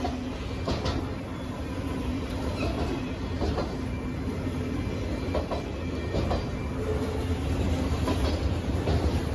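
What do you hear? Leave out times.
Enclosed autorack freight cars rolling past close by.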